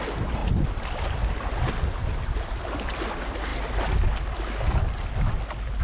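Wind buffeting the microphone in gusts: an uneven low rumble with a hiss above it.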